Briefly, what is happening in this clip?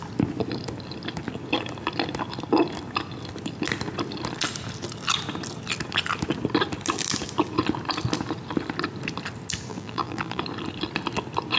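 Close-miked chewing of fried croaker, with irregular crisp crunches and crackles as the fish is torn apart by hand; a few crunches stand out louder than the rest.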